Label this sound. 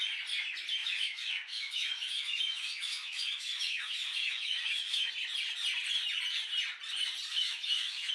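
birds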